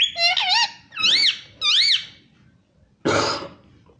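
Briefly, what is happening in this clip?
Indian ringneck parrot making a few soft clicks.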